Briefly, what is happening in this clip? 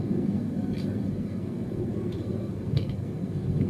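A steady low rumble, with faint distant voices calling now and then.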